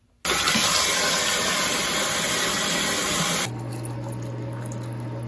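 About half a second in, a kitchen faucet starts running into a stainless-steel sink full of dishes, with a steady rush of water. A few seconds later it gives way to a softer pour of hot water into a tumbler, over a steady low hum.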